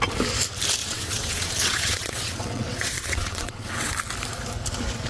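Footsteps pushing through dense dry undergrowth: leaves and stems rustling and crunching in irregular swishes and crackles, over a steady low rumble.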